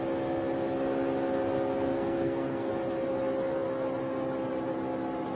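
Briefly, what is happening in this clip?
Onboard sound of a NASCAR stock car's V8 engine held at steady full-throttle pitch at racing speed, over a continuous rushing noise.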